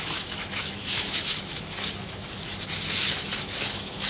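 A cloth rag wiping back and forth over a motorcycle's drilled front brake disc, a scratchy rubbing hiss that swells and fades with each uneven stroke, cleaning spilled hydraulic oil off the disc.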